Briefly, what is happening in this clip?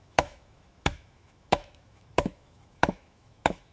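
A baton striking the spine of a bushcraft knife, driving it lengthwise into dry oak.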